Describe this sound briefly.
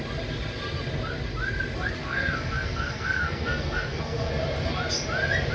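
A featherless nestling bird's begging calls as it is spoon-fed.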